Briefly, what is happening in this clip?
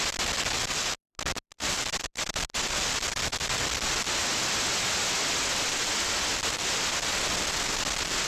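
Loud steady hiss of radio static from an analog video link's audio channel as the signal breaks up and is lost.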